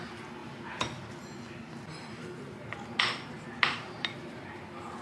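Wooden spatula knocking and scraping against a glass mixing bowl while stirring sticky rice: a few sharp clinks spread out, with two short scrapes a little past the middle.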